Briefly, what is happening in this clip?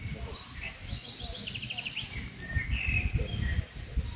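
Small songbirds chirping.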